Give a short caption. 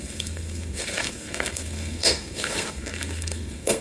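Soft clay-topped slime with rainbow foam beads being stretched, folded and squeezed by hand. It gives irregular sticky pops, crackles and snaps, a few of them sharp and loud.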